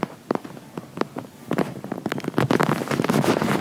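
Handling noise from a handheld camera being moved: scattered clicks and knocks, sparse at first, then denser and louder over the last two seconds.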